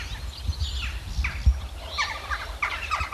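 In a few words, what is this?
bird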